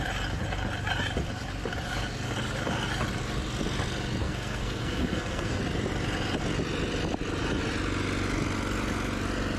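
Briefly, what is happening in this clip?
Riding noise from a camera mounted on a cyclocross bike: knobby tyres rolling through sand, drivetrain rattle and wind over the microphone, steady throughout with a low hum beneath.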